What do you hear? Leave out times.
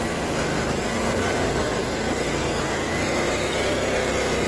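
ATV engine running steadily at low speed, heard from on board the machine, its pitch rising and falling gently with the throttle.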